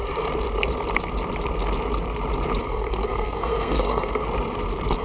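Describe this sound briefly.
Mountain bike riding down a dirt forest trail: a steady rumble and rattle of tyres and frame over the ground, with sharp knocks here and there as it hits bumps and stones.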